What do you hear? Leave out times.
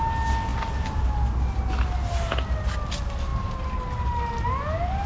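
A siren wailing.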